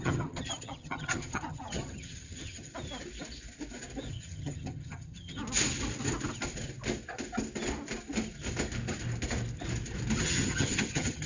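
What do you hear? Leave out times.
Aseel chickens and roosters in wire-mesh cages clucking, with wing flapping and many short knocks and scratches as the birds move about and peck at grain on the cage floor.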